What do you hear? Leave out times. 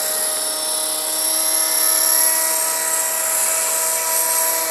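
T-Rex 500 radio-controlled helicopter with a Bell 212 scale body, flying low with a steady high-pitched rotor and drivetrain whine.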